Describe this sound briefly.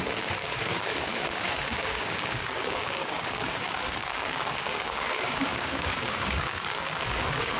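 Heavy rain pouring onto a flat concrete rooftop, a dense, steady hiss of drops.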